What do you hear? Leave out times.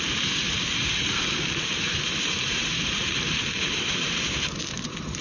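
Drop scone batter sizzling on an antique cast iron griddle plate.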